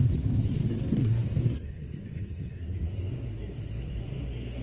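Motor vehicle engine running, with a steady low rumble and hiss; about two seconds in the sound drops abruptly to a quieter, steadier rumble.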